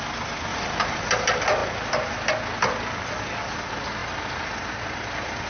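About six short metallic clanks in quick succession around the middle, from a hand crank being worked and pulled from the operating box of a manually operated high-voltage disconnect switch. A steady outdoor rumble runs underneath.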